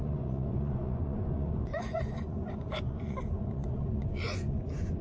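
Steady low rumble of road and engine noise inside a moving car's cabin, with a few brief faint voice sounds and small clicks about two to three seconds in.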